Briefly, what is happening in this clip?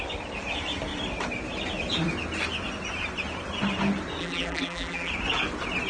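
A flock of young chicks peeping continuously, many short high peeps at once.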